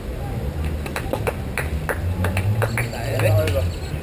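A quick, irregular run of about ten sharp taps over two seconds, followed by a brief man's voice near the end.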